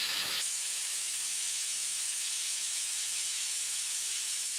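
Compressed air rushing from a handheld air blow gun on a shop air hose: a steady, loud hiss, a little stronger in the first half second, that cuts off suddenly at the very end.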